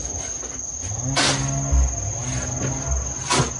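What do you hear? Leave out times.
Insects, cricket-like, trilling: a steady high-pitched drone. About half a dozen sharp knocks are scattered through it.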